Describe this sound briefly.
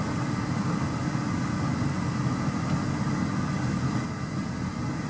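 Vehicle engine idling, heard from inside the cabin as a steady low rumble.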